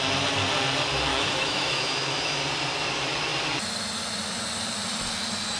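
A flock of quadcopter drones hovering, their propellers whirring steadily with a high whine over it; the sound changes abruptly about four seconds in.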